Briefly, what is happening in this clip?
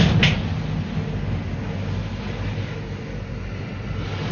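Maokong Gondola cabin rumbling and rattling as it rides along its cable.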